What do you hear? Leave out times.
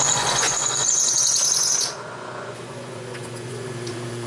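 End mill cutting metal in a vertical milling machine: a loud steady cutting noise with a high, wavering squeal.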